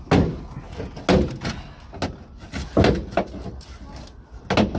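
Sharp plastic clicks and knocks, the two loudest about a second apart near the start and a few more later, as a car's plastic front grille panel is pulled forward off its retaining clips and lifted away.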